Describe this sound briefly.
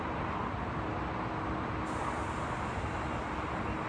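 Steady highway traffic noise from cars and trucks.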